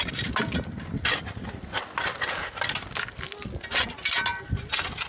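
Metal shovel blade chopping and scraping into dry, stony soil: an irregular run of sharp hits and scrapes, roughly one every half second to second.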